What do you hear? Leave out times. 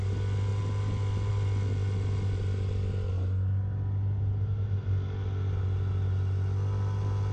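Outboard motor of the towing dinghy running steadily.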